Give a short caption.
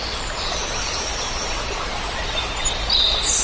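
Flat paintbrush dragging poster colour across thick sketchbook paper and working paint in a plastic palette: short scratchy brush strokes at irregular intervals over a steady hiss.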